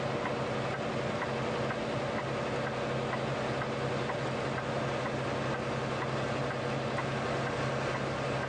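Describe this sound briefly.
Semi truck's diesel engine and road noise running steadily, heard from inside the cab while cruising on the highway.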